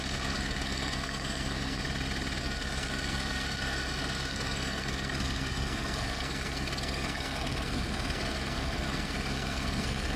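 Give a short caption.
Turbine helicopter running on the ground with its main rotor turning, before lifting off.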